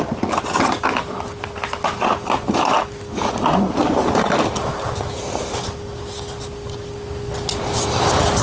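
Hands rummaging through a pile of gear: hard plastic and metal items knocking, clicking and rustling in quick irregular bursts for the first half, then a quieter stretch and a sharp click a little before the end.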